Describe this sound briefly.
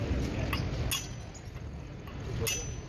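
Steel bar driven down again and again onto a tapered roller bearing to seat it on a ZF gearbox main shaft.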